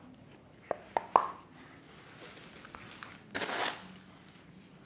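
Handling sounds as a folded tant cotton saree is spread out by hand: three sharp clicks in quick succession about a second in, then a short rustle of the cloth a little past the middle.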